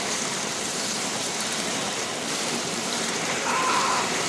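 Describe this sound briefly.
Steady hiss of rain on a wet road.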